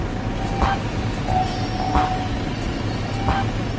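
Street sound of a car in deep snow: a car running under a steady background rush, with a few brief knocks spaced a second or more apart.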